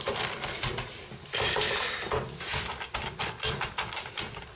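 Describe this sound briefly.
Damp shelled sunflower kernels being spread by hand across a stainless steel pan: an irregular patter of small clicks and rustles as the kernels slide and tap against the metal.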